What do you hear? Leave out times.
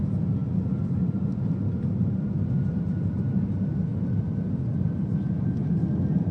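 Jet airliner cabin noise during takeoff: a loud, steady rumble of engines and rushing air.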